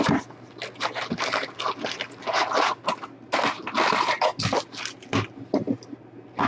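Panini Prizm basketball card packs, wrapped in foil, crinkling and rustling as they are pulled from a cardboard hobby box and handled, in a run of short, irregular crackles.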